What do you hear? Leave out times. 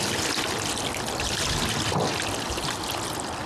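Leaf dye bath liquid pouring from a pot through a metal strainer into a plastic bucket, trickling and splashing.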